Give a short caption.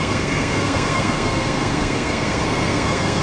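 Helicopter in flight: a steady drone of engine and rotor with a thin, steady high whine over it.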